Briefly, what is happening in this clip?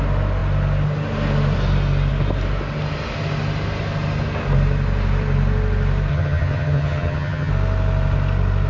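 Sumitomo S265F2 long-reach excavator's diesel engine running steadily under load, a low pulsing hum, with a higher steady whine that comes and goes as the boom and bucket move.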